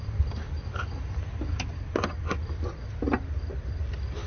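Light clicks and knocks from hands pushing a replacement 4WD IWE vacuum solenoid into its mount, about eight irregular clicks over a steady low rumble.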